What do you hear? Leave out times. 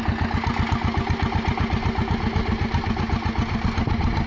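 Small tractor's engine running steadily under light load while pulling a multi-row seeder, with a rapid, even chugging beat.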